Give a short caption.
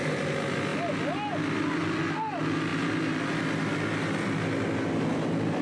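A pack of dirt-track racing karts with single-cylinder four-stroke clone engines running hard together as they lap the track, a steady overlapping engine drone.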